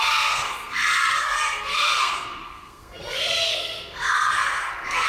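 A squad of young girls shouting a cheer in unison. Short chanted phrases come about once a second, with a brief pause near the middle.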